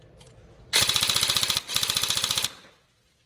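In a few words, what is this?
airsoft gun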